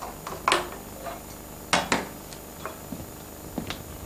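Cups and dishes being gathered onto a tray on a wooden café table: a few scattered light knocks and clinks, the loudest about a second and two seconds in.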